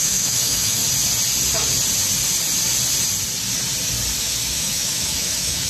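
Steam hissing steadily out of a pressure canner's vent pipe as the weighted regulator is held off, letting the pressure out after processing. The hiss eases slightly a few seconds in.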